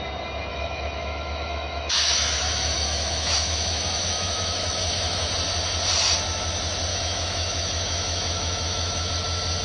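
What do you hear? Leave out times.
Union Pacific diesel locomotive rolling slowly through a rail yard, its engine running with a steady low drone that grows louder as it comes closer.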